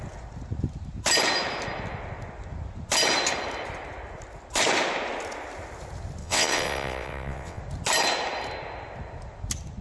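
Cimarron Frontier .45 Colt single-action revolver with a 7.5-inch barrel, fired five times at a steady pace about a second and a half to two seconds apart, each shot trailing off in a long echo. A metallic ring follows the shots: bullets striking a steel silhouette target.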